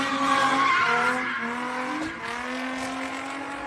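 Car engine held at high revs while drifting, spinning its tyres, with tyres squealing; the engine pitch wavers up and down as the car slides around.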